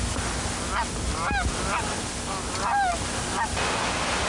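A flock of geese honking in flight: about six separate calls, several sliding down in pitch.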